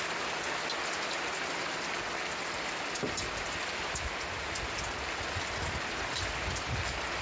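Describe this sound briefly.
Heavy rain falling steadily in a continuous even hiss.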